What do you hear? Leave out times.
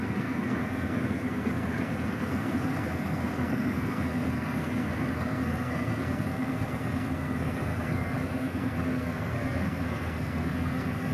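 Yanmar YH880 combine harvester's diesel engine and threshing machinery running steadily under load while harvesting rice: an even engine hum with a few steady held tones.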